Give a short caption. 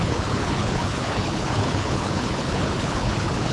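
Waterfall pouring: a steady, even rush of falling water with no breaks.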